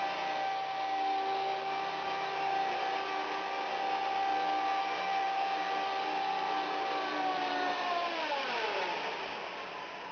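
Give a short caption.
Electric RC collective-pitch helicopter (Esky 005 CP2 with King shaft-driven tail, 3100kv brushless motor) hovering, its motor and rotors giving a steady high whine.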